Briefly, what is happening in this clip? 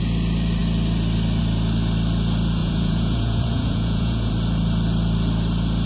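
A motor running steadily with an even low hum that neither rises nor falls.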